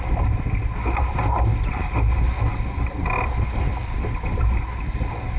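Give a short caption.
Wind buffeting the microphone and water rushing along the hull of a Melges 24 keelboat under sail.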